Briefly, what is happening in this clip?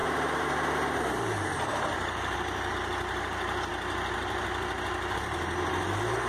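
John Deere 310SG loader backhoe's diesel engine running at raised speed while the backhoe and loader hydraulics are worked.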